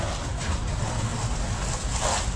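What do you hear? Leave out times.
Water from a garden hose spray nozzle hissing and splashing against a yacht's white deckhead and side windows during a washdown, over a steady low rumble.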